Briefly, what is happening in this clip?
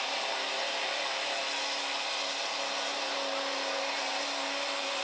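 Turbocharged diesel pickup truck engine held at full throttle under heavy load while pulling a weight-transfer sled. It is a loud, steady high-rpm drone that holds its pitch throughout.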